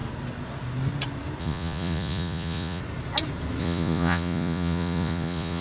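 Car engine idling, a steady low hum heard inside the cabin, with a few sharp clicks: one about a second in and two more around three and a half and four and a half seconds.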